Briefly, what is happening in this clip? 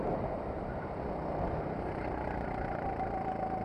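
Onboard sound of a Sodi RT8 rental kart's four-stroke engine at speed.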